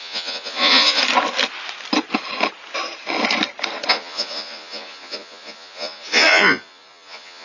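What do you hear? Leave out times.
Scattered rustling, crackling and clicks, like movement through dry leaf litter and brush.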